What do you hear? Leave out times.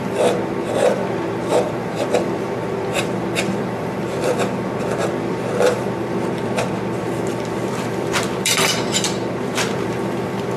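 A hand chisel paring and shaving white cedar on a decoy body, in short scraping cuts, denser early on and sparser later, with a few sharp clicks. A steady low hum runs underneath.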